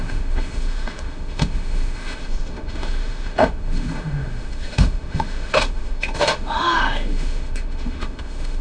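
Plastic card holders and trading cards being handled, with a few sharp clicks and taps. About six and a half seconds in, a short voiced exclamation falls in pitch.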